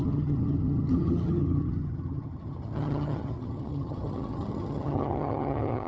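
Dirt bike engine running under way. Its revs rise and then fall off about one and a half seconds in, it picks up again, and it drops away sharply at the very end as the bike slows.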